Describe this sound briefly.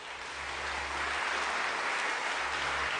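Audience applauding.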